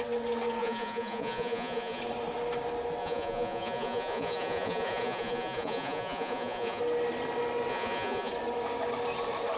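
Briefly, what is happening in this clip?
Hand dishwashing at a stainless steel sink: pots, lids and utensils clink and clatter now and then.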